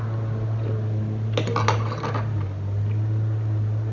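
A metal spoon is set down into a glass tumbler of iced drink. It clinks against the glass and ice several times in quick succession about halfway through, over a steady low hum.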